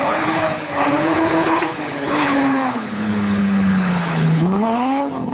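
Rally car engine revving hard: its pitch climbs steeply at the start and holds high, drops away about three and a half to four and a half seconds in, then climbs again and holds high.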